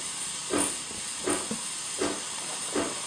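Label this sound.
espresso machine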